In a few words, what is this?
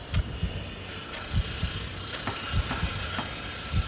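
siren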